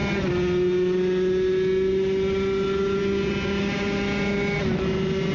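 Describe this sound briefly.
Yamaha TZ250's liquid-cooled 249 cc two-stroke V-twin running hard at speed on a racing motorcycle, its pitch rising and falling and jumping sharply several times at gear changes.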